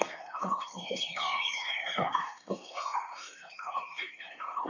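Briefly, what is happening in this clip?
Bird calls.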